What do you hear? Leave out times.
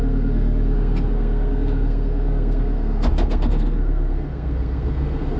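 Kubota tractor's diesel engine running steadily, heard from inside the cab, with a few sharp clicks and knocks from the controls.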